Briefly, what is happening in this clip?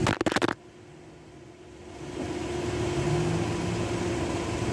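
A car engine idling, heard from inside the car.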